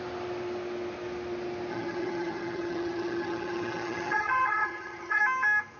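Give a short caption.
Ambulance engine running with a steady hum.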